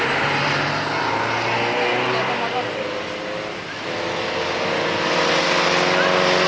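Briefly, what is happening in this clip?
Motorcycle and car engines racing past at high speed, pitch climbing through the gears and falling away as they pass, with several whooshing fly-bys.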